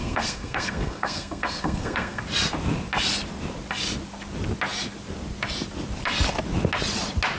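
Chalk drawing on a chalkboard: a run of short scraping strokes, irregular at about two or three a second, as the lines of a diagram are drawn.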